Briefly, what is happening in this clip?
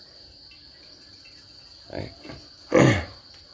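Steady high-pitched trilling of insects, with a few short voice-like sounds over it.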